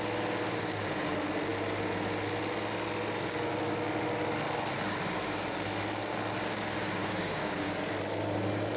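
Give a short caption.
Tracked forestry mulchers running under load: diesel engine and spinning cutter drum grinding through brush, the pitch wavering as the drum bites.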